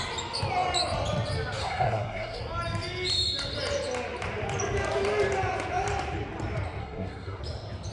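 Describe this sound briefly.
Live basketball game sound in a large gymnasium: a basketball bouncing on the hardwood floor amid players' and spectators' voices and shouts, all echoing in the hall.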